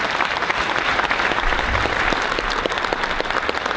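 Audience applauding steadily at the end of a speech: many people clapping at once.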